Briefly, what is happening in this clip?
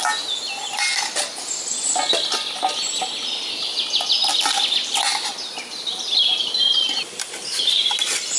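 Knife cutting carrots on a ridged grill pan: irregular sharp knocks of the blade striking the pan, with stretches of scraping as the blade shaves along the carrot.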